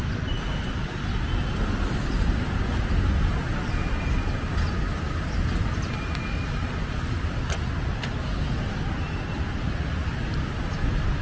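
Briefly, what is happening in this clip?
Busy street traffic: a steady low rumble of vehicle engines passing.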